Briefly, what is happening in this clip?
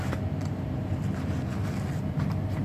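Steady low rumble with a constant mid-pitched hum underneath, and a few brief taps and rustles as plastic-and-rubber flat sandals are handled.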